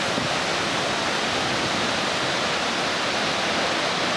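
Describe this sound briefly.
Waterfall and rocky mountain stream.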